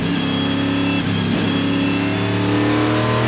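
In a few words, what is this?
race car engine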